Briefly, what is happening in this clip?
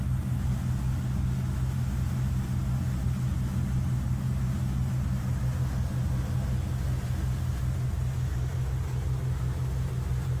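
A motor boat's twin engines running steadily under way, a deep, even drone with a fine regular pulse, over a haze of water and wind noise.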